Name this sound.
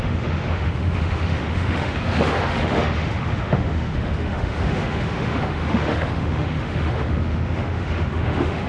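waves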